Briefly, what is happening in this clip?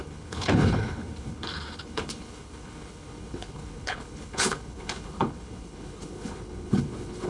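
Indoor door sounds.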